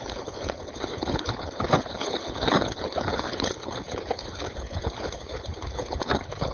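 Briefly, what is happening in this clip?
Mountain bike ridden over a rough dirt and grass trail: a dense, steady clatter of tyres on bumpy ground and the bike and its handlebar-mounted camera rattling.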